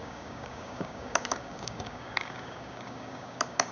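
A handful of quiet, irregular clicks from a laptop's keys and buttons being pressed, two close together near the end.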